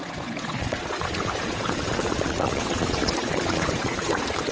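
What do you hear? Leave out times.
Zirvak of beef and carrots bubbling at a boil in a kazan over an open fire: a steady hiss of boiling liquid with small scattered pops.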